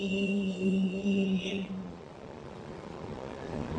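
A man's voice reciting the Quran through a microphone holds one long steady note, which ends about two seconds in. An unpitched rushing noise follows.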